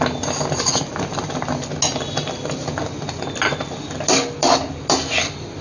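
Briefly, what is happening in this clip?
Slotted metal spatula scraping and tapping against a stainless-steel wok, stirring a thick milk-and-coconut filling as lumps of date-palm jaggery melt into it. The scrapes and clinks come irregularly.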